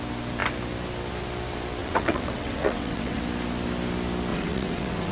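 Steady hum and hiss from an old, worn film soundtrack, with a few soft clicks about half a second in and again around two and two and a half seconds in.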